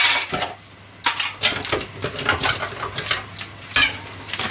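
Pots, pans and dishes clattering and knocking together in a stainless steel sink as they are sorted and washed up. There is a loud clatter at the start, another about a second in, and a sharp knock near the end.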